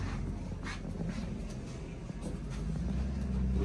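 A glass storm door and a front entry door being opened, with a few faint latch clicks and footsteps over a low rumble, and sharper knocks near the end.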